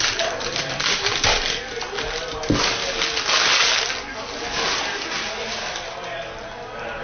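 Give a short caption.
Foil wrappers of Topps Series 1 jumbo baseball card packs crinkling and tearing as the packs are ripped open by hand, with irregular sharp crackles throughout.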